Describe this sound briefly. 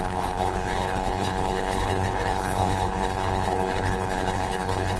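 Kitfox bush plane's Rotax engine and propeller at full takeoff power: a steady, even drone.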